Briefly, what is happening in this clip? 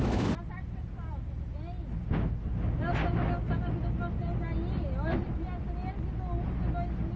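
Truck diesel engine running at road speed, heard inside the cab as a steady heavy drone.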